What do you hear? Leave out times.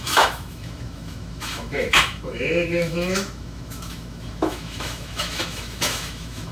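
Kitchen handling sounds: scattered light knocks and clicks of containers and utensils being set down and moved.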